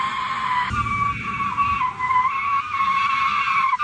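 A parking boot clamped on an SUV's rear wheel screeches and scrapes as the car drives off with it still locked on. The screech is one steady high tone that wavers slightly.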